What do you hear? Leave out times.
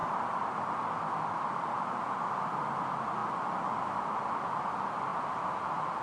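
Steady, even background noise with no distinct source.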